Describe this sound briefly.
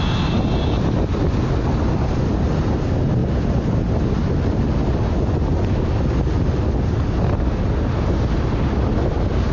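Heavy wind rush on the microphone with road noise from a vehicle driving fast along a highway, steady throughout.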